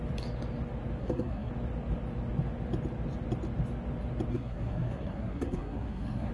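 A few soft computer mouse clicks over a low, steady electrical hum of room tone.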